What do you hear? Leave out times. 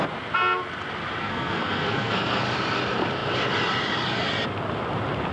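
Floodwater rushing loudly.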